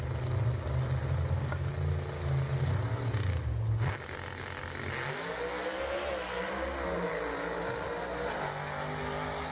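Two drag racing cars running loudly on the start line, then launching about three and a half seconds in and accelerating away down the strip, engine pitch rising as they pull away.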